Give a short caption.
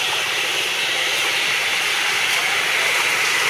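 Steady outdoor background hiss in a forest.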